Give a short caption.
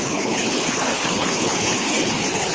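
Steady rushing of a fast-flowing, turbulent river running in rapids, an even hiss of water.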